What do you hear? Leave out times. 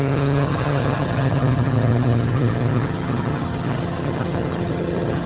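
Bambino go-kart engine running flat out, heard from a camera mounted on the kart.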